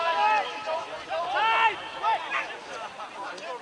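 Voices shouting and calling out indistinctly in several bursts, with no clear words.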